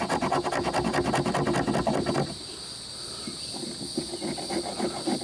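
The spine scraper of a knife is rasped in quick, rapid strokes along a stick of fatwood (resin-soaked pine), shaving off fine scrapings for tinder. The scraping stops about two and a half seconds in, leaving a steady high hiss.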